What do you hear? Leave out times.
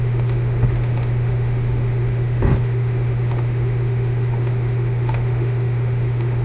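Steady low hum with a few scattered faint clicks from computer mouse and keyboard use.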